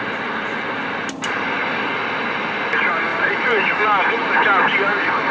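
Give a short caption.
Galaxy CB radio receiving a weak, garbled transmission on channel 19.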